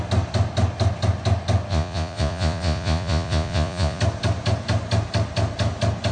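Finn-Power SG5 CNC turret punch press punching holes in sheet metal, in rapid even strokes of about five a second over a steady machine hum.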